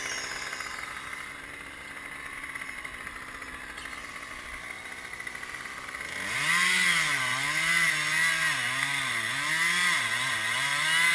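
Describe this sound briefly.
Chainsaw revving in repeated bursts while cutting tree trunks from a lift bucket, its engine pitch swinging up and down under load, with short pauses between cuts.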